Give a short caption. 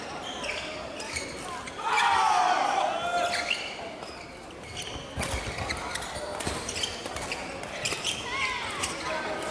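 Badminton play in a large sports hall: scattered sharp clicks of rackets striking shuttlecocks and shoes on the wooden court, over unintelligible chatter and players' calls.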